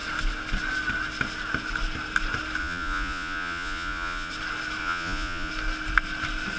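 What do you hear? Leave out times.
Boat engine running steadily under way, with a steady drone, and water and wind rushing along the hull.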